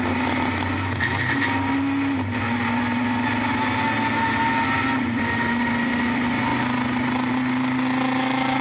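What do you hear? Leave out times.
BMW E30 M3 Group A race car's four-cylinder engine at racing speed, heard from inside the cabin. Its pitch climbs and drops repeatedly with gear changes and lifts for corners.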